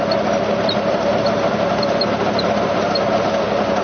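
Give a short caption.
Tractor engine and its PTO-driven rotavator seed drill running steadily under load, a constant mechanical hum.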